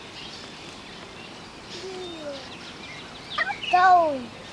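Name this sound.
child voice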